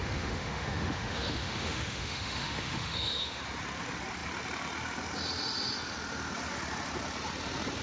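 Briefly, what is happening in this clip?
City road traffic: a steady rumble of vehicle engines and tyres, with a few short high-pitched beeps over it.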